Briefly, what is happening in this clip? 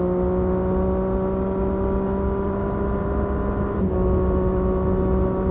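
Triumph Street Triple S inline three-cylinder engine through an SC-Project SC1-R slip-on exhaust with its dB-killer fitted, heard from the rider's backpack while riding.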